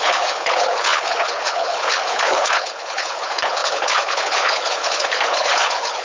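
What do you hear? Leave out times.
Bowling alley clatter: a dense, unbroken run of sharp knocks and clacks from pins being struck and balls hitting the pin decks, over a steady din of rolling balls and pinsetter machinery.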